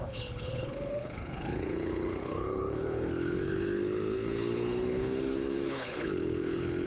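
Honda Super Cub 90's single-cylinder four-stroke engine accelerating under way, its pitch climbing steadily for about four seconds. It drops sharply about six seconds in, as at a gear change, then runs on steadily.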